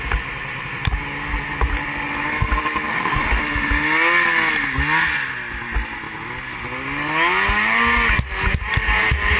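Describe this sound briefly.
Snowmobile engine running under the rider, its pitch climbing and falling again and again as the throttle is opened and eased off.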